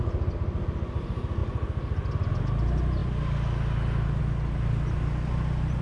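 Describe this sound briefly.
Motorbike engine running steadily on the move, with road noise around it.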